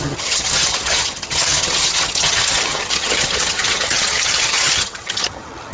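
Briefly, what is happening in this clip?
Kitchen tap running into a stainless steel sink while a carrot is rubbed clean under the stream.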